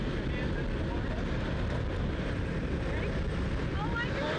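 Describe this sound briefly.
A jump plane's engine drones steadily.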